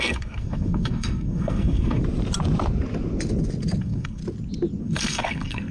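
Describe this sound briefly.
Fishing rod, reel and kayak gear being handled.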